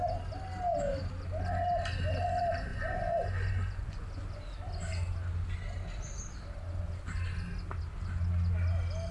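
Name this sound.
animal call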